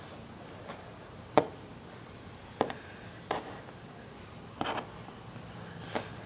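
Light, scattered taps of fingers and small polymer clay pieces against a tabletop, about six in all, the sharpest a little under one and a half seconds in, over a faint steady high hiss.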